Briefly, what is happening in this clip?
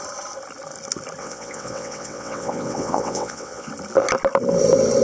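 Scuba diver breathing underwater through a regulator.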